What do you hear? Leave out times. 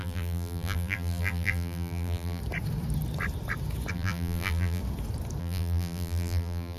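Mallard ducks feeding at close range.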